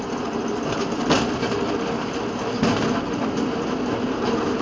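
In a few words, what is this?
rail speeder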